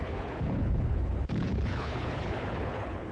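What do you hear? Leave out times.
Field artillery firing: a run of heavy booms.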